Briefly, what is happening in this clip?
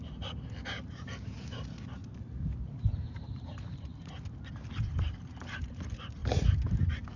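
French bulldog sniffing at plants and grass.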